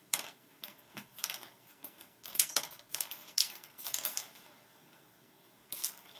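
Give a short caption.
Small loose items clicking and skittering in a desk drawer as a cat bats them around with its paw: irregular sharp taps and rattles, some in quick runs, with short pauses between.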